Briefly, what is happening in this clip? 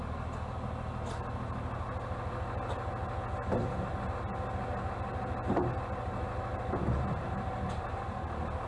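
Atlas 1602 wheeled excavator's diesel engine running steadily while the arm and bucket are worked.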